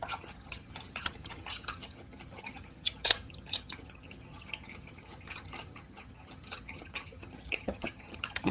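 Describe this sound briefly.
Close-miked biting, crunching and chewing as a person eats extra-crispy deep-fried chicken legs, sharp crunches of the fried crust coming at irregular moments, over a low steady hum.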